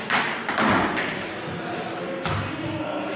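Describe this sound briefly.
Many quick, sharp clicks of a ball in play being struck and bouncing.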